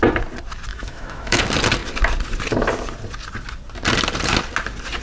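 A deck of tarot cards handled and shuffled by hand: a sharp tap near the start, then cards sliding and rustling against each other, once about one and a half seconds in and again about four seconds in.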